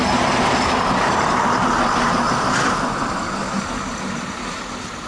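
DB class 772 diesel railbus running past on the track: engine drone and wheel-on-rail noise that fade away over the second half as it moves off. There is one sharp click about three seconds in.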